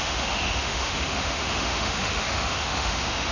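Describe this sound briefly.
Stream rushing over rocks: a steady wash of water noise, with a low rumble underneath.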